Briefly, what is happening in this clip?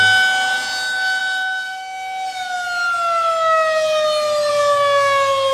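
Air-raid siren wailing on one steady pitch.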